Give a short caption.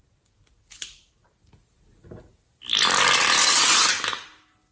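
Rubber balloon being handled and cut open at the neck, with light rubbery handling noise and two sharp clicks.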